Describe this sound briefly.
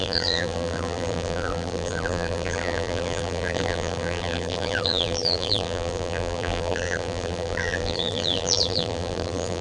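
Wild birds calling, with many short chirps and whistled notes scattered throughout, over a steady low hum.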